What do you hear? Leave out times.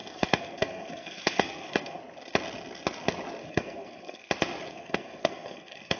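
Fireworks display.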